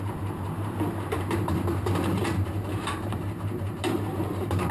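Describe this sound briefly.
Electric kindling machine, driven by a 1 hp motor with a flywheel, running with a steady hum while blocks of wood are fed in and chopped into kindling with rapid repeated knocks and the crack of splitting wood.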